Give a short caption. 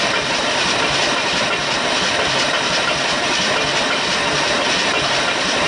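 Truck engine cranked over steadily on its starter without firing, to prime the oil system and build oil pressure.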